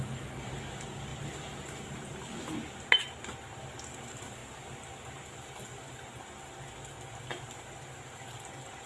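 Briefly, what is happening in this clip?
Breaded cauliflower pieces deep-frying in hot oil in a stainless steel saucepan, a steady sizzle. Metal tongs clink now and then against the pot as the pieces are turned.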